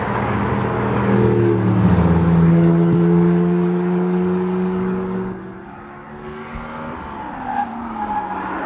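Sports car engines of a passing convoy that includes an Audi R8 prototype and a Porsche 911: the engine note builds to a loud pass about two seconds in, drops in pitch and carries on before cutting off suddenly past the middle. Near the end another car engine approaches with rising revs.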